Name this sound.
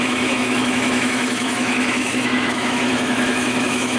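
machine hum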